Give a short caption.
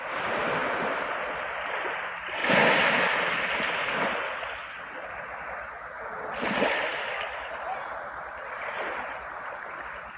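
Small sea waves breaking and washing up a pebble beach, in several surges that rise and fall.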